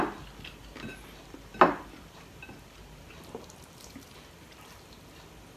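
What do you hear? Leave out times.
Hand-eating sounds: quiet mouth and chewing noises and light taps of fingers on a plate of rice.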